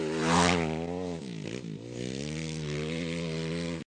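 Dirt bike engine revving hard, its pitch dipping and climbing back about halfway through as it shifts gear, then running steady until it cuts off suddenly at the end.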